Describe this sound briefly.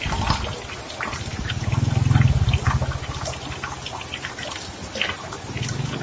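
Stream spilling over small rocky waterfalls, heard faintly as splashing and trickling with many small drips.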